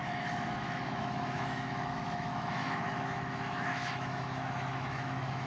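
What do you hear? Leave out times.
Train hauled by a diesel locomotive running past with a steady engine drone and occasional wheel clicks.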